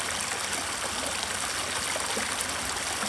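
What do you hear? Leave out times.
Steady trickling and lapping of shallow water along a muddy, oyster-strewn shoreline, an even hiss with a few faint small ticks.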